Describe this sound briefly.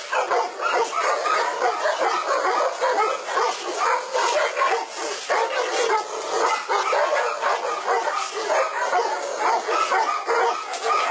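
Many dogs barking and yelping at once, without a pause, their calls overlapping into a continuous din.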